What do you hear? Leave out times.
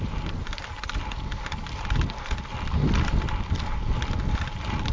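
Wind noise on the microphone and a bicycle rattling over a rough dirt path at close to 20 mph, with many small clicks and knocks from the bike.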